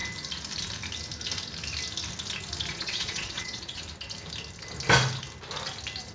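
A cornflake-crumbed chicken piece deep-frying in hot oil in an iron kadai: a steady sizzle with fine crackling. A single brief knock about four and a half seconds in.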